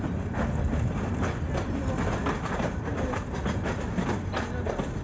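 Passenger train running: a steady low rumble with irregular clacking of the wheels on the track.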